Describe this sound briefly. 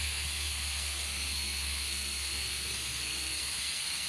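Garden hose spray hissing steadily as it falls on a lawn.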